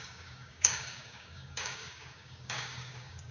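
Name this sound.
baking tray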